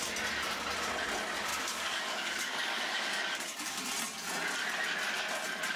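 Many large bells worn by Krampus runners clanging together in a dense, continuous metallic din, with a faint ringing tone held above it.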